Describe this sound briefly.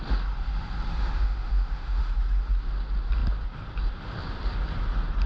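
Wind buffeting the microphone in a heavy, uneven rumble.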